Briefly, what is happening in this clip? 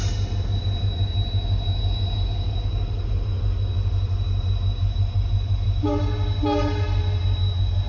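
A pair of WDP4D diesel-electric locomotives running light, their EMD two-stroke V16 engines giving a steady low rumble.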